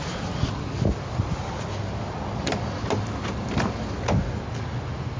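A series of sharp knocks and clicks inside a car cabin, about six of them spaced half a second to a second apart, over a steady low hum. These are handling knocks from someone moving about in the car's cabin.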